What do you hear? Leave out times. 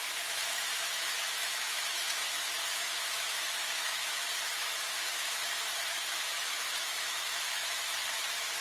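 Italian seasoning grinder twisted steadily over a pot of sautéing vegetables, its grinding crackle over the sizzle of the vegetables.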